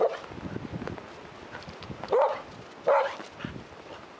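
A dog barking in short, sharp single barks, four times, with pauses of about a second or two between them.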